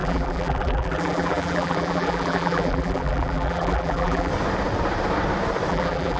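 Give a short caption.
Heavy-lift helicopter running.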